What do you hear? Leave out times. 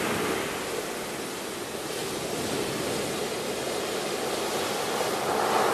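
Ocean surf on a beach.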